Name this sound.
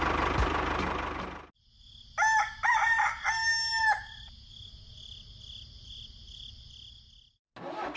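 rooster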